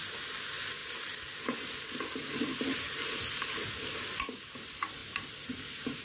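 Green peas, onion and butter sizzling in an Instant Pot's inner pot while a wooden spoon stirs them, knocking against the pot a few times. The loudest knock comes about four seconds in.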